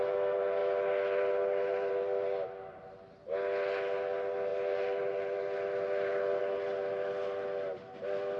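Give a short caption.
Steam whistle of McCloud River Railroad locomotive #19 blowing long blasts, a chord of several tones sounding together.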